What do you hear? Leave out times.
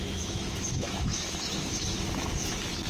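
A few soft knocks and clicks over steady background noise, from hands handling a scooter's wiring harness.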